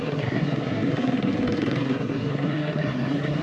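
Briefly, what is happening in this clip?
Dirt bike engine running as the bike is ridden.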